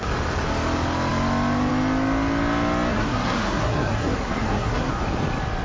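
Honda Transalp's twin-cylinder motorcycle engine accelerating under a rider, its pitch climbing steadily for about three seconds before breaking off near four seconds in, over a heavy low rush of wind on the microphone.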